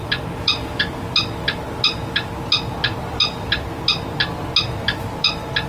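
School bus turn-signal flasher ticking with the right-hand signal on: an even tick-tock at about three clicks a second, alternating louder and softer.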